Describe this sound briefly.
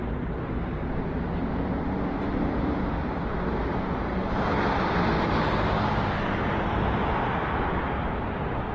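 City street traffic noise: a steady hum of traffic.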